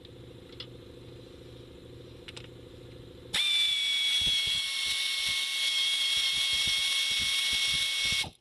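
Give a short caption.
Pneumatic air ratchet spinning out intake-manifold bolts in runs, with a high steady whine that settles slightly lower as each run starts and cuts off sharply.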